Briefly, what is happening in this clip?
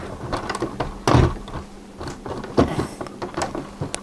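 Plastic clicking and knocking of a clip-brick elevator gear train being cranked by hand. It turns stiffly, in irregular clicks with a few louder knocks, because nearly twenty meshing gears have to move together.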